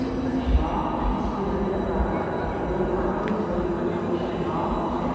milan train station - walking on platform
milano train station platform